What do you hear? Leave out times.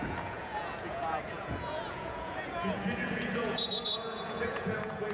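Arena crowd noise at a wrestling tournament: many voices of spectators and coaches talking and shouting at once.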